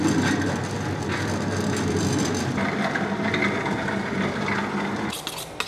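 A machine runs with a steady hum under a dense grinding rasp, then cuts off about five seconds in. A few sharp clicks or knocks follow.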